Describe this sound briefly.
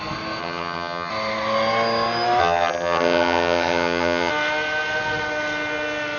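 Brushless electric motor and pusher propeller of a foam RC fighter plane whining in flight.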